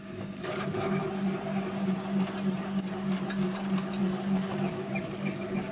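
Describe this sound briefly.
Hydraulic hose workshop machinery: a motor runs with a steady pitched hum.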